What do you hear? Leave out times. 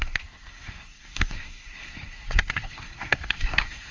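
Skis sliding and scraping over groomed packed snow on a downhill run, with irregular sharp scrapes as the edges bite through turns, over a low steady wind rumble on the microphone.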